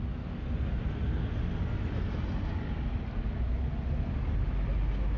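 Steady low rumble with a hiss over it: open-air background noise with no single clear event.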